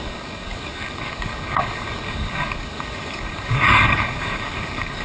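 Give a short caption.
Dogs eating from a bowl on a wooden floor.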